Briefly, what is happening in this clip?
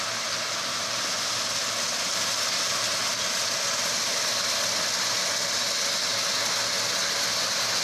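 Combine harvester running while cutting standing grain: a steady mechanical drone with a strong hiss that grows louder as the machine comes closer.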